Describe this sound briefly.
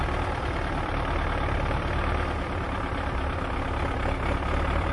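Belarus 820 tractor's four-cylinder diesel engine working steadily under load as it pulls a plough through the soil.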